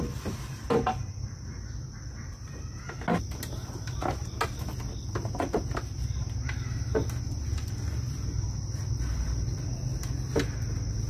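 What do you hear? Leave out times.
A steady, high-pitched chirring of crickets, with scattered sharp knocks and clicks over it.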